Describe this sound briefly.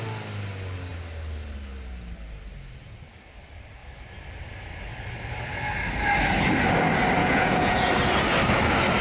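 A road vehicle drives past.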